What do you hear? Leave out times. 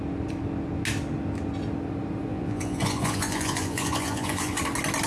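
An egg is cracked with a couple of sharp knocks against a stainless-steel bowl.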